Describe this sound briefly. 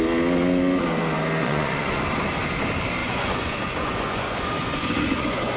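Dirt bike engine being ridden hard, its revs rising and falling again and again with throttle and gear changes.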